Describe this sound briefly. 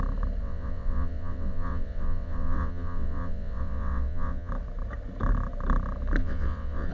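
Zetor tractor's diesel engine running under load while pulling a field cultivator through soil.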